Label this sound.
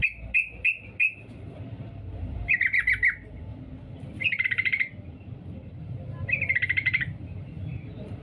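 bulbul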